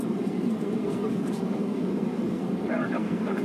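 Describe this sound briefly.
Steady low rush of cockpit noise in a Boeing 717 on final approach with its landing gear down: airflow and engine sound. Four stretches of radio voice chatter come and go over it.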